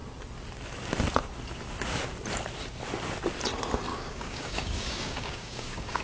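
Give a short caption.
Close-miked chewing and mouth sounds of a man eating a meatloaf dinner with a metal spoon.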